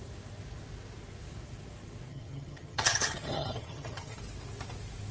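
Plastic keycaps clicking as they are handled and pressed onto the switches of a mechanical keyboard: a few light clicks and one quick cluster of clacks about three seconds in, over a steady low hum.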